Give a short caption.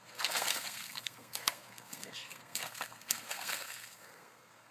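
A smallmouth bass thrashing in shallow stream water as a hand grabs at it.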